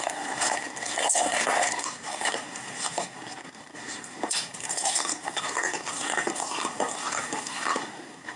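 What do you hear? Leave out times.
A person chewing Igloo ice with soft crunches, an uneven run of crisp crunches and bites with a few sharper cracks.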